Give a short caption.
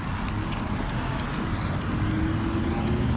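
Rhythmic footsteps on pavement as a person walks with two huskies on a leash, with leash and clothing rustle.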